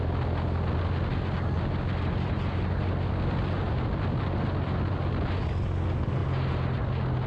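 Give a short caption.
Mahindra Mojo 300's single-cylinder engine running steadily at cruising speed under heavy wind rush over the rider's camera microphone.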